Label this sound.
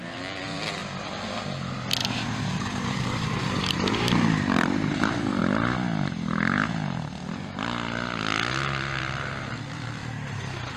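dirt bike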